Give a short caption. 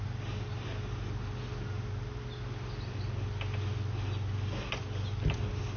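Sewer inspection camera rig running as its push cable is drawn back through the line: a steady low hum with irregular light clicks and ticks scattered through it.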